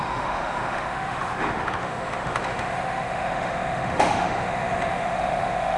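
A steady mechanical hum at one pitch with light hiss, broken by a few light clicks and one sharper click about two-thirds of the way through.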